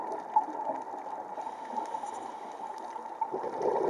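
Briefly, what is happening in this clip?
Muffled underwater ambience picked up through a dive camera's housing: a steady hiss and rumble.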